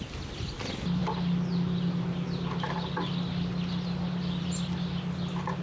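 Outdoor ambience at a bird feeder: faint high bird chirps and a few sharp taps. From about a second in there is a steady low hum.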